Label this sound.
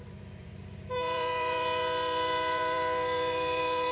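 freight train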